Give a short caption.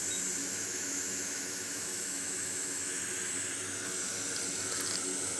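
Steady background hum with a faint high hiss: constant room noise from running equipment, with no distinct event.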